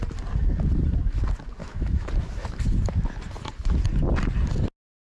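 Footsteps crunching on rock and gravel, with wind rumbling on the microphone and knocks from the handheld camera. The sound cuts off suddenly near the end.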